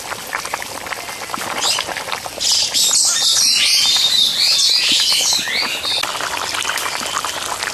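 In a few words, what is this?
boiling pot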